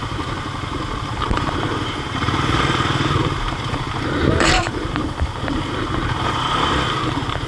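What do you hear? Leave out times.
Yamaha Sniper underbone motorcycle's single-cylinder four-stroke engine running at low speed on a rough dirt trail. Clattering knocks come as the bike jolts over rocks.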